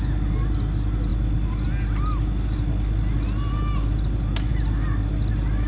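Steady low rumble with a few faint, short honking calls over it.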